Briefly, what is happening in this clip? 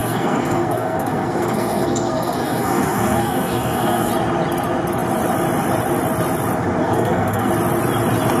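Steady outdoor ambience.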